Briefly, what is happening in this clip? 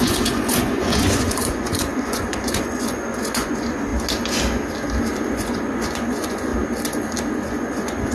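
Central bearded dragon biting and chewing a locust.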